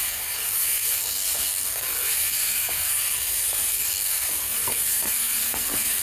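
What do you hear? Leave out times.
Beiyuan Xpert oil-bath sheep-shearing handpiece running steadily as it clips through fleece, a continuous buzzing hiss.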